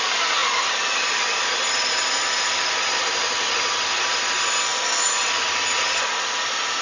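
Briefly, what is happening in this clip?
Bandsaw running steadily while it cuts the outline of a guitar body out of a wooden blank, the wood rubbing on the table as it is turned to follow the line.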